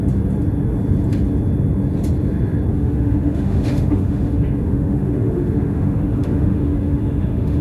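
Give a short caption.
BLS RABe 515 (Stadler KISS double-deck electric multiple unit) running along the line, heard from the driver's cab: a steady low rumble of wheels on rail with a constant hum and occasional faint ticks.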